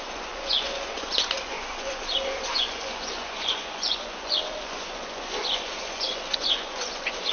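Small birds chirping, short high calls repeated about every half second, over faint scuffs and thuds of two Rhodesian Ridgebacks' paws as they play-chase on grass.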